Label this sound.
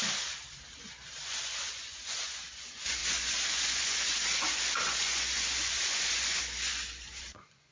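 plastic bag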